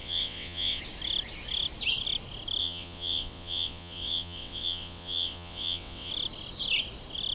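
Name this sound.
cricket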